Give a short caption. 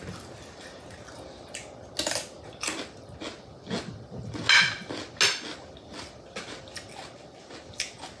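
Close-up eating sounds: a person chewing steamed oysters, with a metal spoon and oyster shells clicking and knocking against a glass plate. Scattered short clicks throughout.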